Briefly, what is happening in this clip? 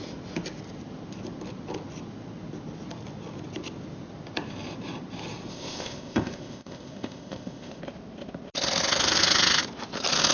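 Hand sanding of a wooden knife-handle scale, sandpaper rubbing back and forth in quick strokes.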